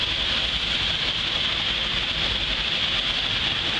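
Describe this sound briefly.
Heavy rain falling steadily on a street, a constant hiss, with passing cars swishing through the water on the road.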